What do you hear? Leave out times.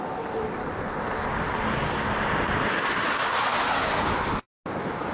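Wind rushing over the microphone, with cars passing on the road.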